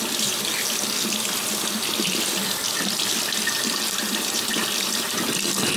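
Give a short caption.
Kitchen faucet running into a small stainless bar sink as raw chicken pieces are rinsed under the stream.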